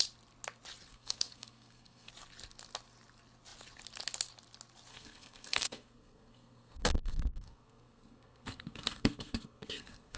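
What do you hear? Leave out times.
Slime being squeezed and stretched by hand, crackling and crunching wetly.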